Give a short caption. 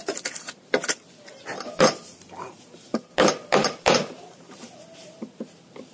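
Hammer striking a chisel to chop out a mortise in a clamped block of hardwood.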